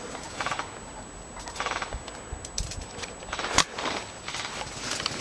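Scattered sharp clicks and pops over a steady outdoor hiss, with one louder crack about three and a half seconds in and a quicker run of clicks near the end.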